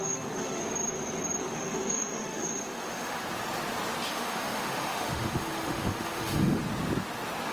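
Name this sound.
ambient noise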